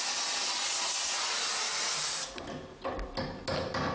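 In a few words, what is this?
hammer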